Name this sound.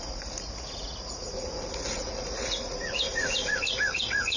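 songbird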